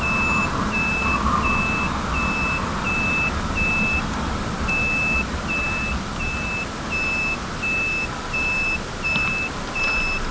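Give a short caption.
Electric motorcycle's turn-signal beeper.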